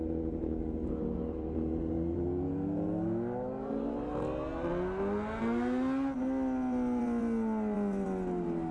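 Motorcycle engine pulling through one long climb in revs for about six seconds, then falling away as the throttle closes, over a steady low engine drone.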